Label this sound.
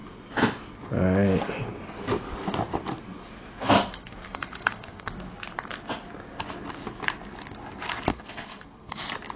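card pack wrapper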